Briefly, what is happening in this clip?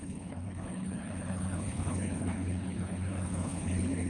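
CrossCountry Voyager diesel multiple unit running past, its underfloor diesel engines droning low with a thin high whine over them.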